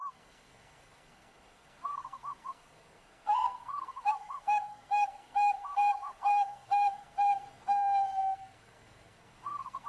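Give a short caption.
Zebra doves (Bangkok-bred perkutut) cooing. Short rolling coos come a couple of times.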